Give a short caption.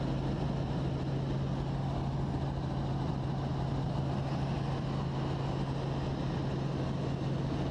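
Helicopter engine and rotor noise heard inside the cabin in flight: a loud, steady drone with a strong low hum.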